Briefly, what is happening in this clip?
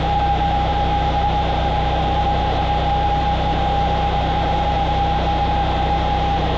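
Portable sawmill running steadily, an unchanging engine drone with a constant high whine over it.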